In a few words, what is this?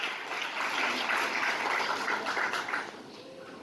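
applause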